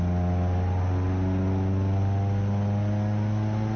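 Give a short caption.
Mitsubishi Lancer Evolution X's turbocharged four-cylinder engine at full throttle.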